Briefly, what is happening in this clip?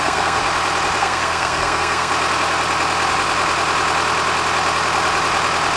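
Small 1957 V6 diesel locomotive's engine idling steadily.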